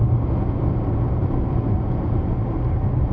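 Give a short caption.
Steady road and engine noise inside a moving car's cabin, tyres rolling on asphalt at cruising speed, with a constant low drone.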